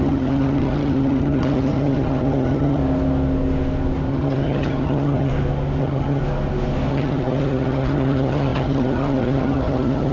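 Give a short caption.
Chairlift terminal machinery humming steadily, a droning tone, with scattered clicks and clatter from skis and poles.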